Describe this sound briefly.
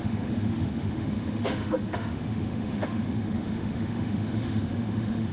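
Steady low drone inside the passenger cabin of an Airbus A380 in flight: engine and airflow noise at an even level.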